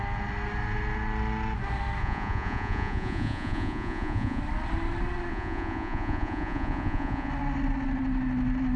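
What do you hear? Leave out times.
Motorcycle engine at track speed, revs rising and falling through the corners with sudden pitch jumps at the gear changes, over steady wind rush on the microphone.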